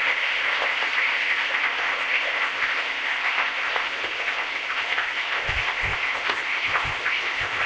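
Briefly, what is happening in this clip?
Chicken pieces frying in a wok of hot oil, a steady sizzle, while a spatula stirs fried rice in a stainless steel pot.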